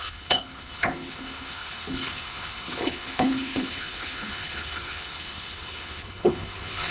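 Tomatoes, onions and spices frying with a steady sizzle in a stainless steel kadhai while a spatula stirs and scrapes them. The spatula knocks against the pan about six times, each knock ringing briefly.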